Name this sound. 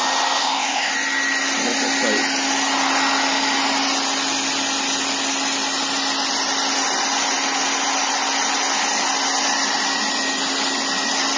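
hair dryer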